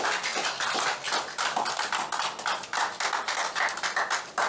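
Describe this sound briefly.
Audience clapping: a dense, uneven run of hand claps.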